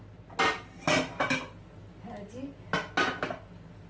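Metal frying pans clanking and clattering against each other and the stovetop as one is picked up and handled, in several sharp clusters of knocks.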